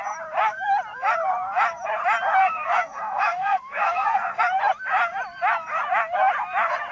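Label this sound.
dog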